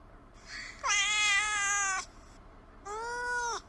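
A cat meowing twice: a long, fairly level meow lasting about a second, then a shorter meow that rises and falls.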